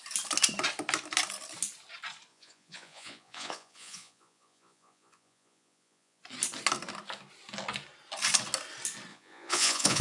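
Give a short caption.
A cardboard tube being batted back and forth under a door by a cat, clattering and scraping against the wood floor and the door edge in quick irregular taps.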